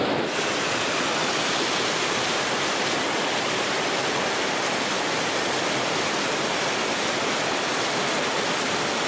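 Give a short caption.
Creek rapids rushing steadily over rocks, with the creek running high after flood rains.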